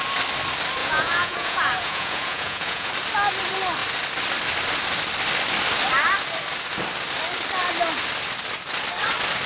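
Ground fountain fireworks spraying sparks with a loud, steady hiss.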